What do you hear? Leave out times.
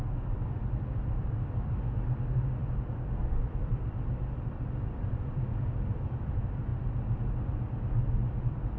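Dodge Challenger cruising steadily at highway speed, heard from inside the cabin: a continuous low drone of engine and tyre noise with no change in pace.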